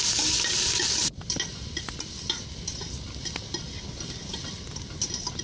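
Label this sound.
frying food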